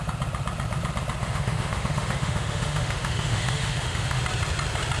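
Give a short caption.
Steam-powered Land Rover's steam engine running with a fast, even beat as the vehicle drives off.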